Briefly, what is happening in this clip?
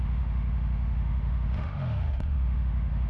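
Triumph Tiger 900 Rally Pro's 888 cc inline three-cylinder engine idling, heard close at the exhaust silencer.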